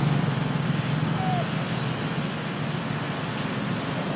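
Outdoor ambience: a steady high-pitched insect drone over a low rumble, with one brief faint call about a second in.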